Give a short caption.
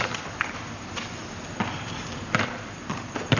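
Basketball dribbled and bouncing on an outdoor asphalt court, sharp irregular bounces among players' running footsteps during pickup play.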